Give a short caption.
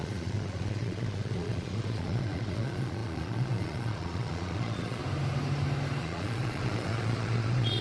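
Roadside street ambience: a steady low engine rumble from vehicles.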